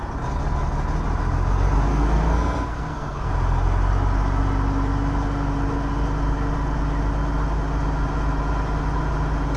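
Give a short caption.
Detroit diesel engine of a Freightliner semi running under way, heard from inside the cab.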